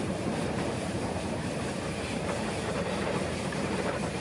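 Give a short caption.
Small forest-railway tourist train running, heard from aboard its open passenger car: a steady rumble of wheels on the rails with frequent small clicks.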